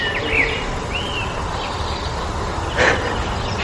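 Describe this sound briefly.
Small birds chirping and singing over faint outdoor background noise.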